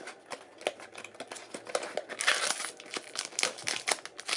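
A small cardboard blind box being handled and a foil blind bag pulled out of it: crinkling and rustling with many small clicks, and a denser burst of crinkling about two seconds in.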